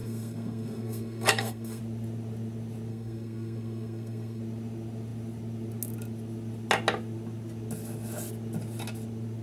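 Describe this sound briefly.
Homemade plasma lighter driven by CCFL inverter transformers.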